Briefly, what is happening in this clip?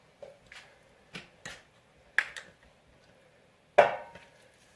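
Hatchet chopping raw bone-in chicken on a wooden butcher block.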